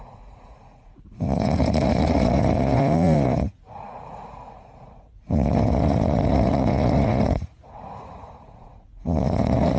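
A sleeping grey cat snoring: three long snores about four seconds apart, with quieter breathing between them.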